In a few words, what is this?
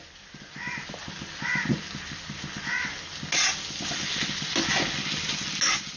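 frying pan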